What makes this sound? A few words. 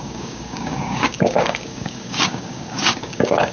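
person drinking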